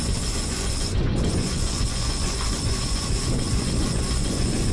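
Big-game fishing reel working under heavy load in a stand-up fight with a giant bluefin tuna, giving a ratcheting, geared mechanical sound over a steady low rumble.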